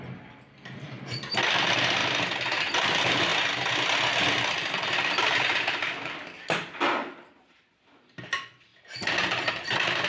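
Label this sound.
sewing machine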